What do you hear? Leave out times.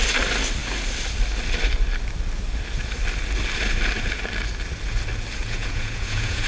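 Snowboard sliding over packed snow, a steady hiss with a low rumble underneath.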